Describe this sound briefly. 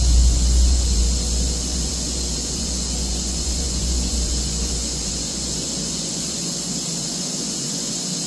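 A steady high-pitched hiss.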